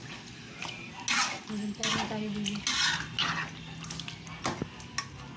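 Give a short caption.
A metal spatula stirring and scraping chicken pieces in coconut milk around a metal wok, in uneven strokes with a few sharp taps against the pan.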